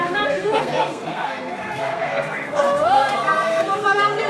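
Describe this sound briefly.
Speech only: several people talking at once in overlapping chatter.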